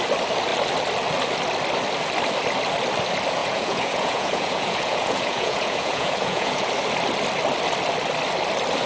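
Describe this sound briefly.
Small winter creek flowing over and around rocks: a steady, continuous rush of running water.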